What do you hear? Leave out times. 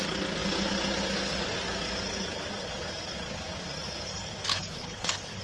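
Safari vehicle's engine idling steadily.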